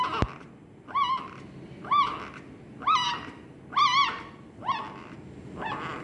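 Puppy sick with parvovirus crying: a short, high, rising-and-falling whimper repeated about once a second, seven times, the last one faint. A sharp click sounds just after the first cry.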